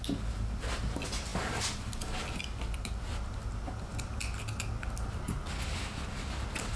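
Knife blade scraping and trimming excess clear plastic from the edge of a ball bearing, with faint, irregular scratches and small clicks over a low steady hum.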